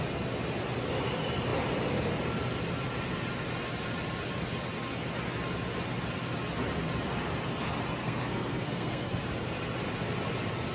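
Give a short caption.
Steady hiss of factory machinery around gantry welding robots, with a faint low hum underneath and a few mild swells.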